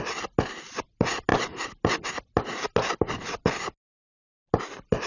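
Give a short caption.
Chalk writing on a blackboard.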